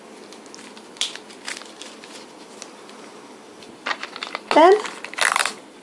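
Wrapping paper rustling and crinkling as it is folded over a flat gift, with two light clicks early and more handling later. Near the end comes a short, loud rasp as clear sticky tape is pulled off the roll.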